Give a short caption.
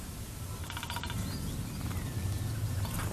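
Several small birds chirping and singing, with short phrases and a few quick buzzy trills, over a steady low rumble.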